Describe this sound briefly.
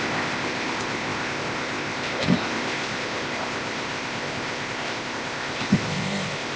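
Steady rushing of a shallow rocky creek's water running over stones.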